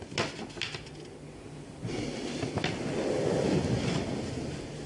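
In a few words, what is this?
paper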